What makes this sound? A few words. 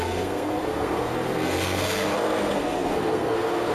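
car engine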